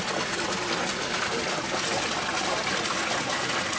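Steady rush of water spraying inside the clear plastic housing of a small micro-hydro turbine, its jets striking the bucket wheel.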